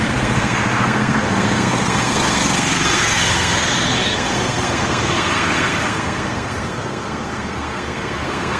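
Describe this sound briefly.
Busy street traffic: motorbikes, auto-rickshaws and cars running past in a steady noise, with a few short high tones here and there.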